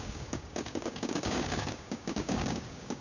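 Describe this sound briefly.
Fireworks display.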